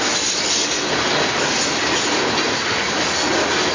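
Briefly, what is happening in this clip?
Freight train of coal hopper cars rolling past close by: steady, loud rumble and rattle of steel wheels on the rails, with thin high-pitched wheel squeals now and then.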